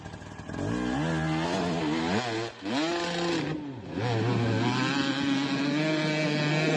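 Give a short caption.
Dirt bike engines revving, their pitch rising and falling with the throttle.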